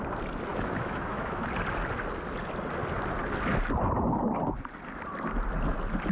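Breaking ocean surf rushing and churning close around a camera at the waterline. It dulls for a moment about halfway, swells again, then cuts off abruptly near the end.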